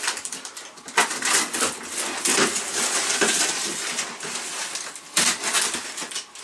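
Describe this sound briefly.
A knife slitting packing tape on a large cardboard box, with irregular clicks, scrapes and crackles as the cardboard is handled and pulled at.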